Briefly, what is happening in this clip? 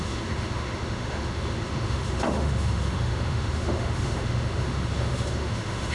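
Steady low rumble of a mobile crane's engine running.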